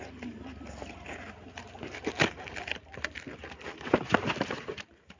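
Plastic parcel packaging crinkling and rustling as it is pulled open by hand: a quick, irregular run of sharp crackles, busiest in the second half.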